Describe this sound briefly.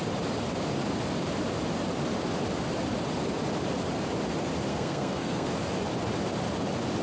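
Loud, steady rushing of the Swat River's white water tumbling over boulders in fast rapids.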